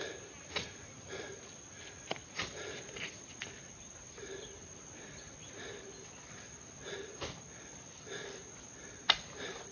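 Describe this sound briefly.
Steady high-pitched drone of insects, with scattered short knocks as oil palm fruit bunches are shifted on the truck's load.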